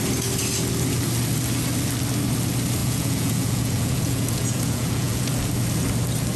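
Sautéed bitter melon with egg sizzling in a hot pan: a steady crackling hiss, with a low steady hum underneath.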